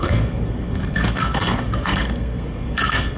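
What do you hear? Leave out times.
Toy kitchen pieces (play utensils and food) clicking and clacking as they are handled, in irregular small knocks.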